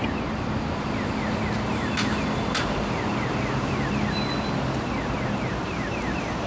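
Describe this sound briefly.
Steady hum of city traffic from a busy multi-lane road with buses and cars.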